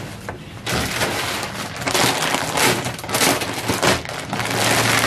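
Clear plastic packaging crinkling as a wrapped suit piece is handled and taken out of its bag, starting about half a second in.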